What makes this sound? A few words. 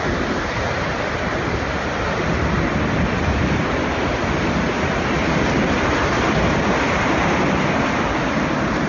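ocean waves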